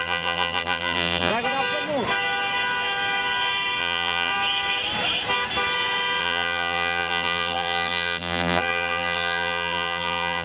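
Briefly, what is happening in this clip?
A vehicle horn blaring long and steady in street traffic, held almost without pause apart from a few brief breaks, with voices shouting over it.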